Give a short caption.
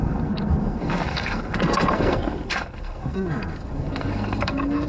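Road and engine noise inside a moving car, picked up by a dashcam microphone.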